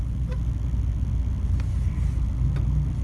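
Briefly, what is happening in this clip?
Small scattered clicks and taps of hands working on an opened Samsung Galaxy S4 as its charging-port flex board is swapped, over a steady low rumble.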